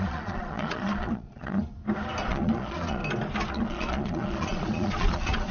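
Starter cranking the old GMC dump truck's 401 V6 on a shot of starting fluid, a fast mechanical clatter with a short break about one and a half seconds in. The engine starts firing and getting louder near the end.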